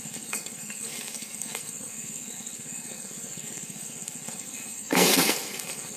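A dry branch dropped onto a pile of cut, dry brush: one sharp crash about five seconds in, followed by about a second of crackling twigs.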